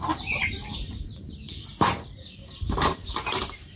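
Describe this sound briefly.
A few sharp metallic clanks as a domed iron saj griddle is handled and set back down on its fire stones.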